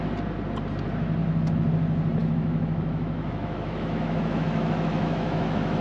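Diesel semi-truck engine idling with a steady hum.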